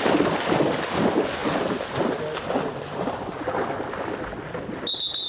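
A retriever bounding and splashing through deep flood water to fetch a downed duck, loudest at the start and easing off. About five seconds in, a short, high, steady whistle sounds.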